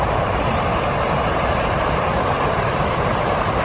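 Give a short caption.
Steady rush of river water spilling over a low rocky weir.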